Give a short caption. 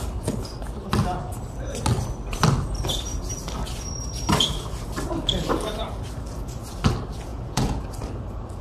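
A basketball being dribbled on a concrete court: sharp, irregular bounces throughout, mixed with players calling out now and then.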